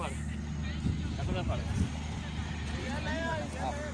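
Voices talking in Punjabi at a distance, over a steady low hum.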